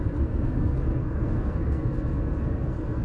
Louisville, CO, USA - Silence of a Prius
4 February, 09:21